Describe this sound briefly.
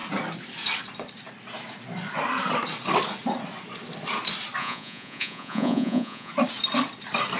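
Two dogs in rough play, vocalising in short irregular bursts: the noise of normal play-fighting, not a real fight.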